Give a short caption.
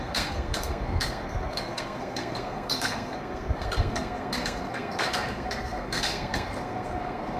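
A run of irregular sharp clicks and knocks, about a dozen, unevenly spaced, over a faint steady hum.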